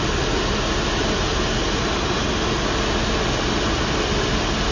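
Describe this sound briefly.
Mercedes W124 electric auxiliary cooling fans running at high speed, switched on by hand to cool the AC condenser: a steady, even rush of air.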